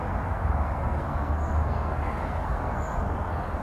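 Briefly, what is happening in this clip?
Outdoor background noise: a steady low rumble with a few faint, short, high bird chirps.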